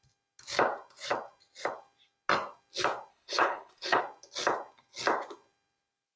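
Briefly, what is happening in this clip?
Chef's knife dicing onions on a wooden cutting board.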